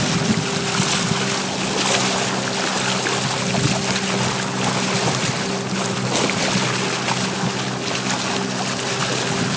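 Water rushing and splashing along the hull of a Voyage 500 sailing catamaran under way, in uneven surges, with a faint steady low hum underneath.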